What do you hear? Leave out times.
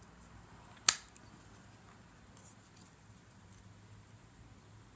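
Scattered sharp plastic clicks and snaps as an action camera's clear waterproof housing is handled, its latch undone, its back door opened and the camera taken out.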